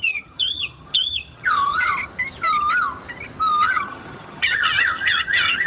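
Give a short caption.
Chinese hwamei and black-throated laughingthrush singing: a near-continuous run of loud, varied whistled phrases, with rising and falling slurs and fast runs of repeated notes.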